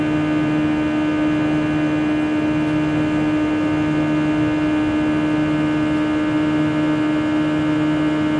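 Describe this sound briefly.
Jet engines of an Airbus A321 heard from inside the cabin during the climb.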